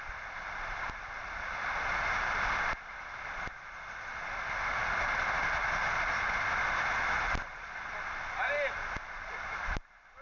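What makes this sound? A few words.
river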